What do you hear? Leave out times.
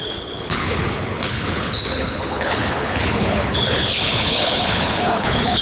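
Basketball game sounds in an echoing sports hall: many short, high squeaks of sneakers on the court floor, a ball bouncing, and players' voices.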